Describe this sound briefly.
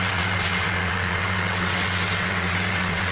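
Mini Maker hand-cranked die-cutting machine faintly rolling a cutting-plate sandwich through its rollers, a quiet even rolling hiss over a steady low electrical hum.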